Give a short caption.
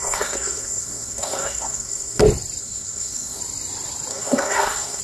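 Irregular splashing and knocking.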